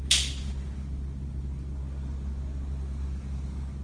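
One brief scratchy stroke of a marker on a whiteboard a moment in, then only a faint steady low hum.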